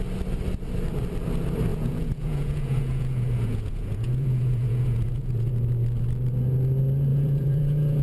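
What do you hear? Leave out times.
Ford Focus RS MkII's turbocharged 2.5-litre five-cylinder engine, fitted with a Milltek exhaust, pulling through a run of bends, heard from inside the cabin. The engine note rises and falls steadily with the throttle.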